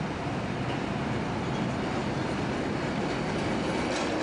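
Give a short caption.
Narrow-gauge ATAC 01-class electric railcar approaching on street track. Its running noise grows steadily louder.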